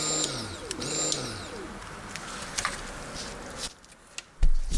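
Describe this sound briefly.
Electric fuel pump of a Honda VTX1800, run dry on the bench.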